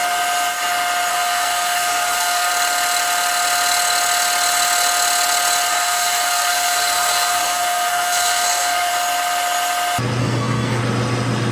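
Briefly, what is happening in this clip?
Milling machine end mill cutting flats into the side of a cast-iron lathe cross slide.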